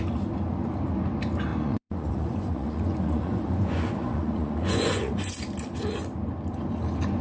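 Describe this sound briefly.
Eating instant noodles with chopsticks: slurping and wet chewing in short bursts, with light clicks of the chopsticks against the bowl, over a steady low hum.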